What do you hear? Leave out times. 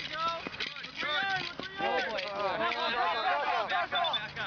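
Spectators and teammates shouting and yelling encouragement, many voices overlapping.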